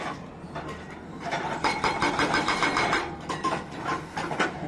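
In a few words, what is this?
hydraulic breaker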